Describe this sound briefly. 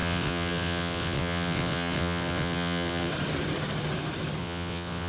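Claas Crop Tiger 40 mini combine harvester running steadily under load, its engine hum mixed with the constant rush of the threshing and straw-handling machinery.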